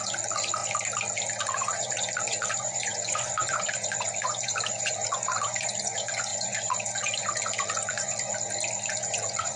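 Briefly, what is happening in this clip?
Aquarium water bubbling and trickling, a steady patter of small drips and splashes over a constant low hum and a faint high whine.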